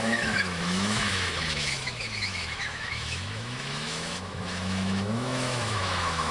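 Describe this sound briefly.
BMW E34 5 Series drifting in circles.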